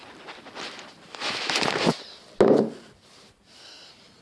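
Rustling and rattling of handled small objects, growing to a busy rattle about one and a half seconds in, then one sharp knock about two and a half seconds in.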